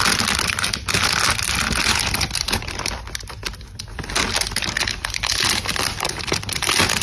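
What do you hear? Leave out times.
Clear plastic packing bag crinkling and rustling as hands slide a clear plastic ring binder into it and fold the bag around it, in irregular bursts with a few brief pauses.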